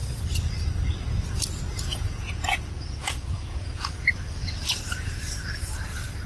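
A handful of scattered sharp clicks and crackles, the loudest a little past the middle, over a low steady rumble. They are the small sounds of macaques moving and handling their babies on dry leaves and stony ground.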